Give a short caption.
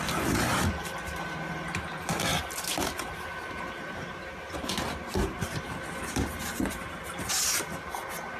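A cardboard shipping box being handled and opened: scattered knocks on the cardboard, with a few short scraping and rustling sounds as the flaps are worked. A faint steady tone runs underneath.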